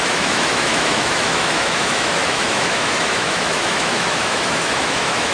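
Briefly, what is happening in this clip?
Heavy rain pouring down steadily.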